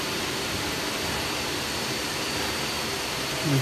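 Steady, even background hiss of room tone, with no distinct events; a short voice sound comes just before the end.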